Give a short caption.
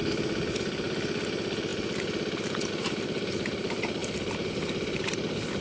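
A small engine running steadily at an even idle-like speed, with no change in pitch.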